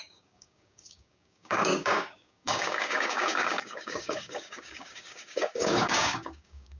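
Flour-dusted peanuts rattling and rubbing together in a plastic bowl as it is shaken, at the second coating. Quiet for about two seconds, then a short loud burst, a steady rattle for about three seconds, and two sharper loud bursts near the end.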